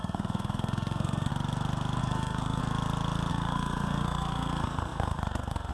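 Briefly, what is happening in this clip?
A 9HP Briggs and Stratton single-cylinder stationary engine running steadily, just started, untuned and without its air cleaner.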